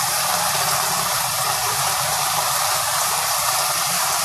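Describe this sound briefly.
Chopped capsicum, onions and green chillies sizzling in oil in a steel pot on a gas stove: a steady hiss.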